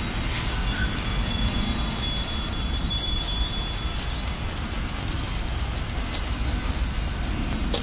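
Many Japanese wind bells (fūrin) hung along lines, tinkling together in the breeze. Their rings blend into a steady high shimmer, with an occasional sharper clink.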